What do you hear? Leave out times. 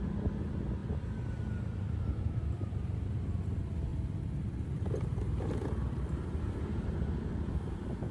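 Steady low rumble of a vehicle on the move through city traffic: engine, tyre and wind noise, with faint rising and falling engine notes from other traffic.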